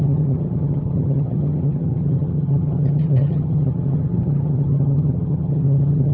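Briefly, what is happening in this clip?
Cabin sound of a Dodge Charger's V6 cruising at steady highway speed: a constant low engine drone over road and tyre noise.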